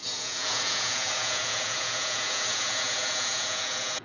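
Coconut milk poured into a pressure cooker of hot rice fried in masala, sizzling loudly in a steady hiss of steam that starts just after the pour begins and stops abruptly just before the end.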